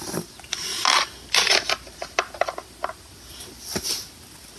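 Small plastic toy figures clicking and tapping against a plastic toy plane playset as they are set into its seats: two sharp clicks a little after a second in, then a few fainter taps.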